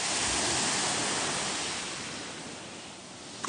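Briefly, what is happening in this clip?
Small sea waves breaking and washing up a coarse-sand beach.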